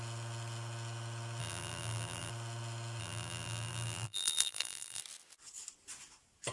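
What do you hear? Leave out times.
A series of handling clicks.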